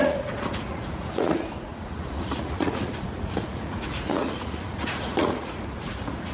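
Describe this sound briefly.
Tennis rally.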